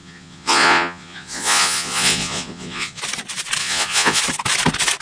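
Washi paper softly rustling and crinkling as hands press and smooth it over a rattan frame on a mold, with one louder, sharp sound about a second in.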